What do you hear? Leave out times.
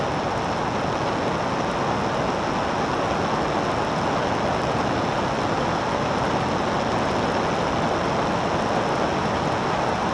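Steady rush of airflow and engine noise in the open cockpit of a light aircraft in flight, buffeting the microphone.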